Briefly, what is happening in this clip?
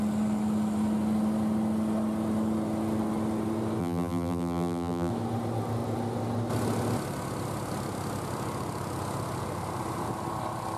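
Heavy diesel truck engines running in passing road traffic, with a steady, droning hum.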